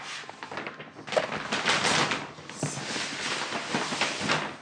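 Paper shopping bag rustling and crinkling as a large cardboard box is slid out of it, dying away about four and a half seconds in.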